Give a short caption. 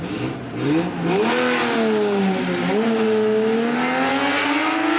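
BMW E30 rally car engine revving hard under full throttle, its pitch climbing and dropping over and over with the gear changes and lifts for corners. It comes as several separate passes joined by abrupt cuts.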